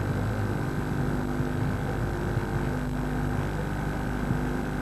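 Steady droning hum with an even hiss over it, unchanging throughout.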